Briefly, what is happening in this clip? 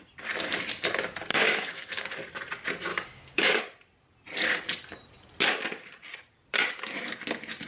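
Garage clutter being handled and set down.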